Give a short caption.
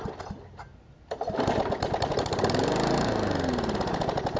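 A Briggs & Stratton Classic single-cylinder push-mower engine being pull-started just after a carburetor rebuild.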